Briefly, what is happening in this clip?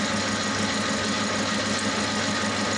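Metal lathe running at a steady speed with a gear whine.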